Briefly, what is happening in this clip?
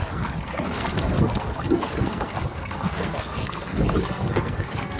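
Kayak paddling on choppy water: paddle blades dipping and splashing in an uneven rhythm, with water lapping against the plastic hull.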